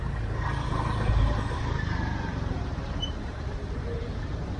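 Small motorbike engine running at low speed, a steady low rumble with road and wind noise, and a brief low thump about one and a half seconds in.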